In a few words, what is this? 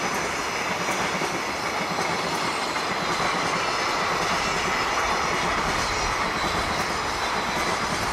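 freight train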